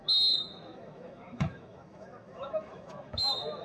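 A referee's whistle blows a short blast, about a second later a volleyball is struck once with a sharp smack, and the whistle blows a second short blast near the end.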